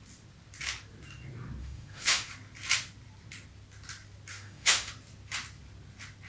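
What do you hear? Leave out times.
Layers of a plastic stickerless 5x5 Rubik's cube being turned by hand: sharp plastic clicks and clacks at an uneven pace, now and then in quick runs of several turns.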